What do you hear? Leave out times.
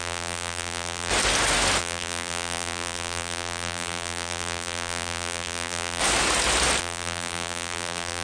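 Cutting coolant streaming and splashing over a milling machine's table and workpiece: a steady, rain-like hiss with scattered small ticks over a low hum.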